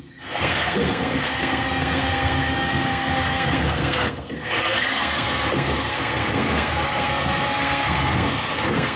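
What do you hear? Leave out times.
Milwaukee M12 cordless drain snake spinning a bulb-head cable down a clogged bathtub drain.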